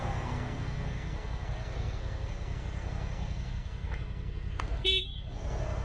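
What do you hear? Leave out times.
Honda Transalp 750 motorcycle's parallel-twin engine running with a steady low rumble at town speed.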